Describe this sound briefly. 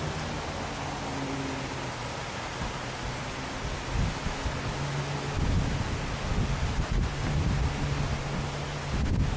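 Small camera drone's propellers humming steadily in a low, multi-toned drone.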